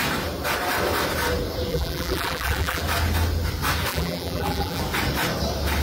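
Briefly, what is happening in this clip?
A lemon grated on a handheld zester, taking off only the yellow zest: faint, quick scraping strokes that come in irregular runs.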